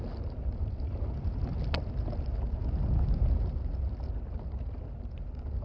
R. dos Malmequeres, Amora, Portugal - Windgusts through palmtree fronds and fibres heard by 3 contactmics
Palm trees trunks are covered with matted dry fibres, the remains of leaf fronds from previous years. It's easy to hide a contact microphone amongst them. They sound when a wind blows. Another contactmic picking up the bassier sound of a bigger branch as it meets the trunk recorded in sync is mixed in.
DIY piezo contact mics: Triton Bigamp piezo preamps